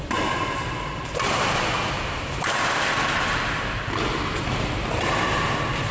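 Badminton rally: rackets strike the shuttlecock about six times, roughly once a second, each hit sharp and followed by a long echo in the large hall.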